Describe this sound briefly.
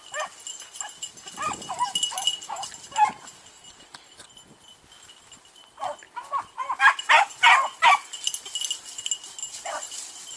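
A pack of hunting beagles baying on a trail, their calls coming in ragged clusters.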